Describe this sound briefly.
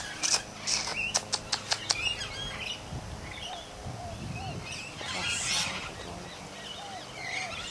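Birds chirping and calling.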